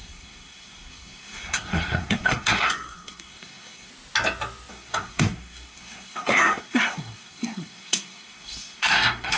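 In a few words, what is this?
ratchet wrench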